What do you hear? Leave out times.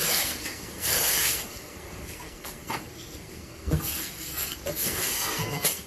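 Paintbrush bristles stroking paint onto a cabinet panel.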